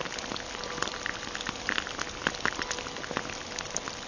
Saint-Martin-de-Nigelles, France - Rain
Near the church, rain is falling on gravels. The sad story is that the church is closed since a long time as it's collapsing inside. Fleeting, a sound of the town hall bell.
9 August 2017, 16:00